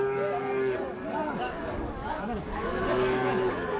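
Cattle mooing twice: a long call in the first second, the loudest moment, then a shorter one about three seconds in.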